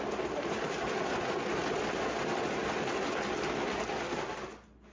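Chocolate- and peanut-butter-coated cereal shaken with powdered sugar in a plastic zip-top bag: a dense, rapid rattle for about five seconds that stops suddenly.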